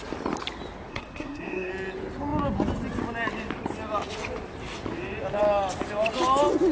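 Tennis balls struck by rackets and bouncing on a hard court, a scattering of sharp pops with the loudest near the end. People's voices come in between the hits.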